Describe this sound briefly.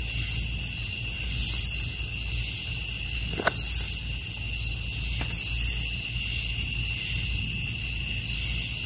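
Crickets chorusing: a steady, unbroken high trill, with a few faint ticks now and then.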